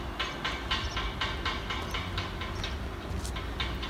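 A rapid run of regular clicks or clacks, about four a second, thinning out near the end, over a steady low rumble.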